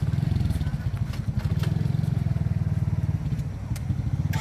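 Motorcycle engine idling steadily, a low, fast, even putter.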